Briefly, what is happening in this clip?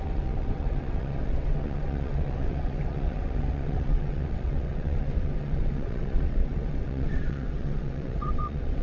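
Steady road and engine drone heard inside the cab of a 1-ton truck cruising on an expressway.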